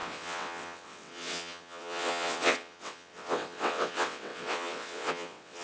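Cardboard packaging and a foam wrapping sleeve rustling and scraping as a laptop is handled and lifted out of its box, with scattered sharp clicks and a louder burst of rustling near the end.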